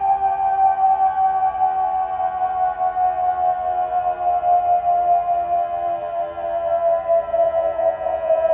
1er mercredi du mois
Couple ORTF DPA 4022 +Rycotte windjammer + SONOSAX + R4 PRO
La Rochelle, France